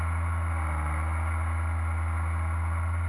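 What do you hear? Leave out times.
Motor and propeller of a small low-flying aircraft carrying the camera, running steadily with its pitch dipping and recovering a few times.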